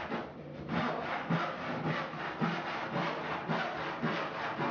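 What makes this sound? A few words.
handsaw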